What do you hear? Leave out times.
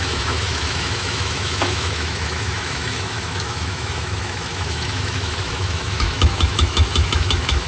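Meaty bones and tomato paste sizzling in a metal pot while a spatula stirs and scrapes them.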